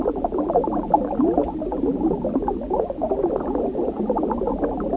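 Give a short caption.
Steady underwater bubbling and gurgling: a dense, muffled stream of small bubble pops with no high sound in it.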